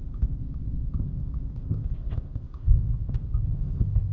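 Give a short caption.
Inside-cabin sound of a 2009 Audi S5's 4.2-litre V8 driving on a wet road: a steady low rumble with road noise.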